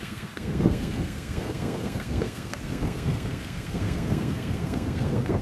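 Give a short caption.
Strong gusty wind buffeting the microphone with a loud low rumble.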